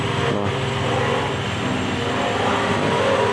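Steady machinery hum with an even rushing noise underneath, with no breaks or strikes, as from workshop machines running.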